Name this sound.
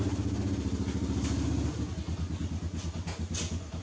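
engine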